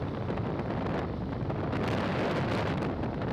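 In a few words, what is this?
wind noise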